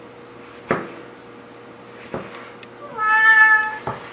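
A cat meows once, a call of just under a second about three seconds in, the loudest sound here. Around it come three sharp taps of a knife slicing through a tomato onto a plastic cutting board.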